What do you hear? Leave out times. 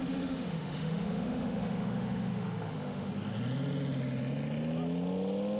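Sports cars driving past one after another, engines revving as they accelerate, with repeated rising sweeps in pitch as they pull through the gears.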